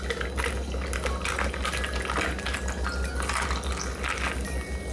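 Carbonated lemon soda poured from a can into a glass over ice, a steady pour with scattered fizzing and crackling.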